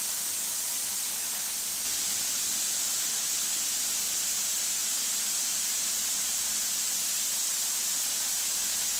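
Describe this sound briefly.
Sawmill saw and its machinery running without a break: a loud, steady hiss, strongest high up, over a faint low hum.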